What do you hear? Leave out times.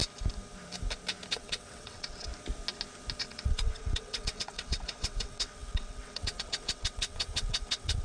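Chef's knife chopping vegetables on a wooden cutting board: runs of quick knife strikes on the board, some heavier thuds among them, over a faint steady hum.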